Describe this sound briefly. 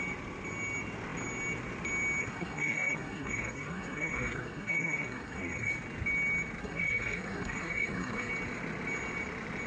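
Heavy truck tractor unit hauling a lowbed trailer of crane parts.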